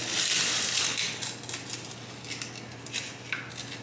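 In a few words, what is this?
plant pot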